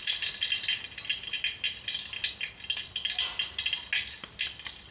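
Soft, oiled wheat dough squelching and clicking under the fingers as it is kneaded and pinched into small balls in a steel bowl. The sound is a quick, uneven run of small sticky, wet clicks.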